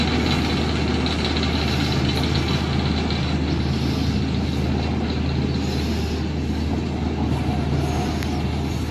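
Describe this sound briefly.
Class 08 diesel-electric shunter's English Electric six-cylinder diesel engine running as the locomotive moves along the track.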